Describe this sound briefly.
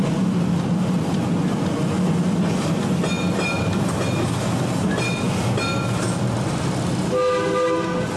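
A W2-class tram, built in the late 1920s, running along street track with a steady rumble.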